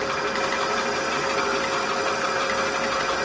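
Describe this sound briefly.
Myford Super 7 lathe running, its motor and belt drive whirring steadily with a few held tones.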